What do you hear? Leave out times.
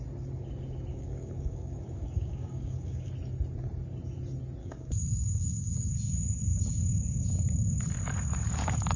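Steady high-pitched drone of a summer insect chorus, continuing through several cuts. For a long middle stretch a louder low rumble on the microphone lies beneath it.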